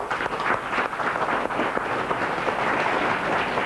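Studio audience applauding, a steady even clapping.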